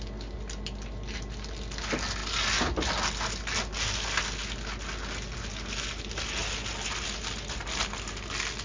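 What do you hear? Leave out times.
Foil-faced bubble-wrap insulation (Reflectix) crinkling and rustling in irregular bursts as the sheet is handled and pressed into a window frame, with a few sharp taps.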